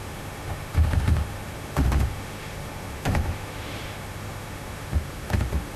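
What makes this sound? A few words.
computer keyboard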